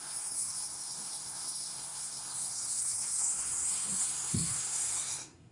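Air hissing out of a deflating balloon through the open pop-up bottle cap of a homemade CD hovercraft, escaping under the disc as its cushion of air. The high, steady hiss dies away about five and a half seconds in as the balloon empties.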